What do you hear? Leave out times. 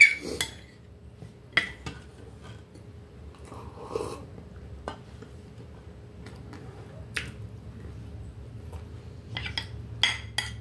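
Metal spoon clinking and scraping against a plate as cake is cut and scooped, in scattered sharp taps at irregular intervals.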